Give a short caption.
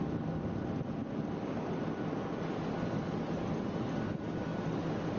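A steady, loud rushing noise as a tilted steel-mill ladle pours molten metal and throws off showers of sparks. Two faint, steady high hums from plant machinery sit above it.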